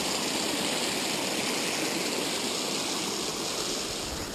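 Small forest creek rushing and splashing over rocks: a steady rush of water that eases a little near the end.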